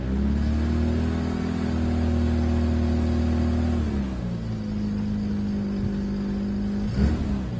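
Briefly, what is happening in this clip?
Toyota Publica pick-up truck's engine running at raised, steady revs.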